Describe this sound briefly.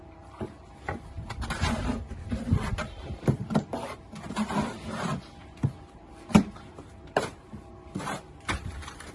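A steel plastering trowel is spreading and pressing mortar onto metal lath. The strokes come as irregular scrapes and sharp clicks, some of them loud, as the blade meets the lath and the mortar hawk.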